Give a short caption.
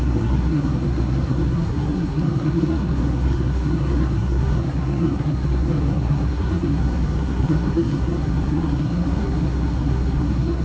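Boeing 757-200 jet engines and airflow heard inside the cabin during the climb after takeoff: a loud, steady drone with a deep rumble and a constant hum.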